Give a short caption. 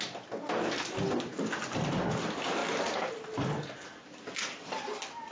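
Handling noise as a plastic-wrapped over-the-range microwave oven is lifted by hand: the plastic film crinkles and rustles, with irregular knocks and bumps against the cabinet and mounting plate.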